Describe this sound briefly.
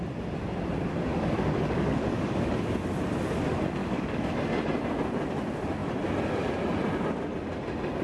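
Empty covered hopper cars of a freight grain train rolling past: steady wheel-on-rail noise, with a few faint knocks along the way.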